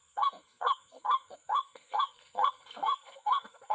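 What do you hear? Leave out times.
White-breasted waterhen calling.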